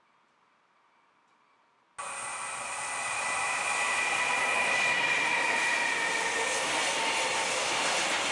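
A container freight train passing close by at speed: a loud, steady rush of wheels on rail with a high whine through it. The sound cuts in abruptly about one and a half seconds in, after faint room tone.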